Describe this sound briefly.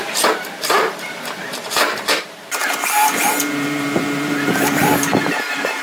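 Cordless drill boring holes into a solid-wood tabletop.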